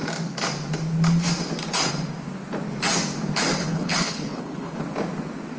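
Hand tools and the motorcycle's mirror and fairing parts being handled as the 8 mm mirror bolts come out: about a dozen irregular clicks and light knocks, over a low steady hum.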